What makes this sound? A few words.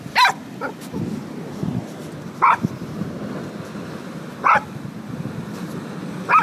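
dog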